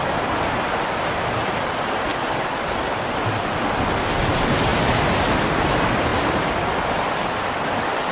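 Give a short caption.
Steady rushing of sea water and wind at the harbour.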